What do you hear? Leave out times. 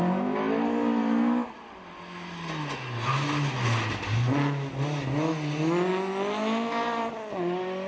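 Rally cars, among them Volvo 240s, accelerating hard past at full throttle, engine pitch climbing and dropping again and again with each gear change and lift. Several cars follow one another, with abrupt breaks between them.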